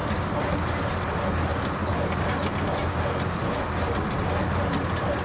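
New Idea square baler running behind an Allis-Chalmers 200 tractor, picking up and packing hay: a steady low tractor-engine drone under a constant rattling clatter from the baler's pickup and plunger.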